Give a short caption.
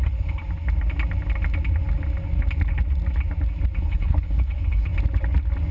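Low, steady rumble of a 4x4's engine and drivetrain crawling along a rutted mud trail, picked up by a vehicle-mounted camera.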